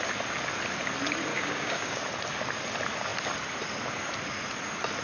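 Pot of drumstick fish curry simmering over a wood fire: a steady bubbling hiss with scattered small pops and crackles.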